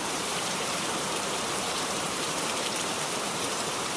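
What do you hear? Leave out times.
Steady rain falling: an even hiss sprinkled with fine ticks of drops.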